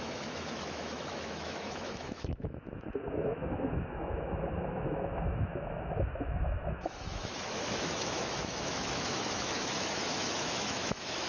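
Water rushing and splashing over a small check dam waterfall, close up. About two seconds in, the sound turns muffled and bubbly, heard from under the water, for about four and a half seconds, then the open rushing returns.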